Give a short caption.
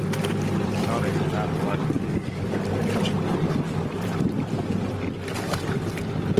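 Evinrude outboard motor running steadily at idle, under wind and water noise.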